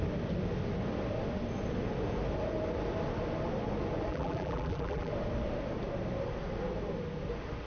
while windows are open, Maribor, Slovenia - piš vetra